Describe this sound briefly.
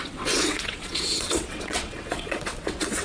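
Close-up chewing of soft braised pork, with many short, wet mouth clicks and smacks.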